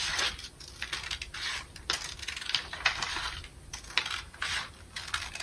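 Scissors cutting a strip of brown paper, faint repeated snips about twice a second, following a drawn line.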